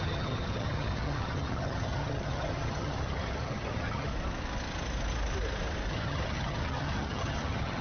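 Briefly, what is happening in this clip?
City street ambience.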